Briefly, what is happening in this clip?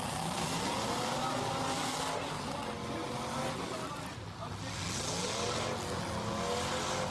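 Engines of several full-size demolition derby cars running and revving, their pitch rising and falling again and again over a steady loud din.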